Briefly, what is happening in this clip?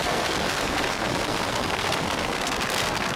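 Heavy wind rushing over the microphone on a moving Suzuki GSX600F motorcycle, with its inline-four engine running underneath at a steady pace.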